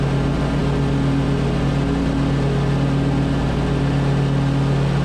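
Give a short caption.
Stand-on zero-turn lawn mower engine running steadily while cutting grass, heard close up from the operator's platform, with a low hum that holds even.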